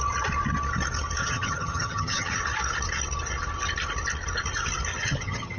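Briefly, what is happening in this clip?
Tractor engine running steadily while driving a rear-mounted rotary tiller through garden soil, with scattered ticks and rattles. It grows slightly fainter as the tractor pulls away.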